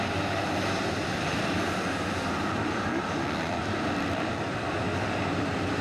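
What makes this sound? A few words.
motocross bikes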